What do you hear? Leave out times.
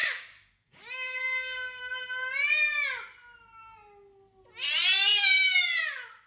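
A long-haired cat meowing loudly.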